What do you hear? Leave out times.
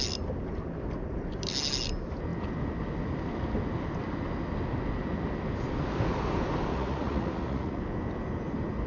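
Small boat lying still on calm water.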